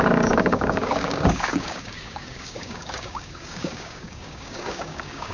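A loud, low rattling buzz in a film's soundtrack swells, then ends with a single heavy thud about one and a half seconds in. Quieter scattered knocks and creaks follow.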